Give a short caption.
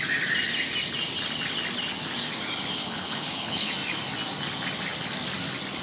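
Swiftlet lure sound: a recording of swiftlet chirping and twittering played from a swiftlet house's speakers to draw the birds in. A dense high chatter.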